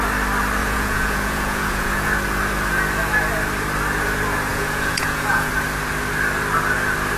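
Steady electrical mains hum with a constant background hiss from the recording setup, broken once about four and a half seconds in by a single sharp click.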